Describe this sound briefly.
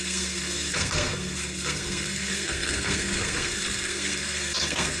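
Blade roast pieces searing in butter and oil in a frying pan, with a steady sizzle. A meat fork knocks against the pan several times as the meat is moved and turned.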